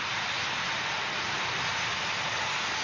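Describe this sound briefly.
Airbus A380's four jet engines running loud and steady as it rolls along a wet runway throwing up spray: an even rushing noise that holds without any change in pitch.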